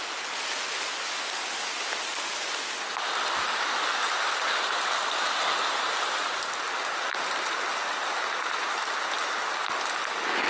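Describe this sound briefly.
Rain falling steadily through the forest canopy, a soft even hiss with single drops landing close by as sharp ticks.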